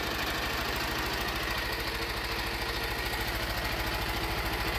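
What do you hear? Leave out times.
Small air-cooled single-cylinder diesel engine, a high-compression (18.6:1) conversion for woodgas, running steadily.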